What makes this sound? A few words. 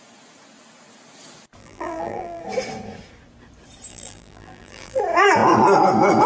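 dog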